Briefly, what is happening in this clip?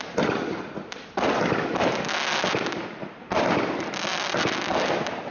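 Bright Star Seismic Strike 61-shot firework barrage cake firing.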